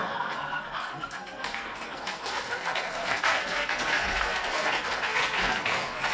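Audience applauding. The clapping grows about one and a half seconds in and then keeps going steadily.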